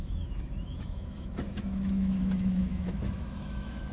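Car moving slowly, heard from inside the cabin: a steady low engine and road rumble, with a steady low hum rising over it from about one and a half seconds in for roughly a second and a half.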